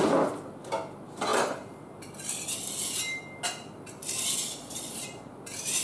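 Sanding block being cleaned off: a few short knocks, then several bursts of scratchy, high-pitched noise, each about a second long.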